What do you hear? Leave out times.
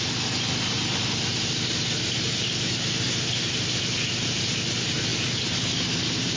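Front-loading washing machine running a wash: steady motor hum with water sloshing in the turning drum.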